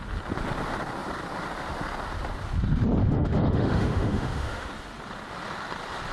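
Skis sliding and scraping over packed snow, with wind buffeting the microphone; the rush swells louder about three seconds in.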